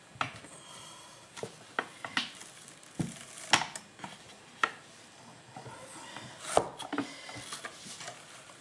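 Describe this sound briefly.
Wooden drum carder handled while a thick fleece batt is worked off its large toothed drum.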